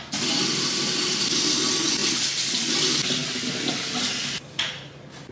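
Kitchen faucet running into a stainless steel sink as dishes are washed by hand, cutting off suddenly about four and a half seconds in. Two sharp clicks follow near the end.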